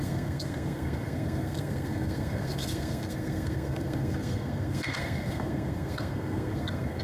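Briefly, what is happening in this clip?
Handling and wiping noise as a glass pane is cleaned with tissue.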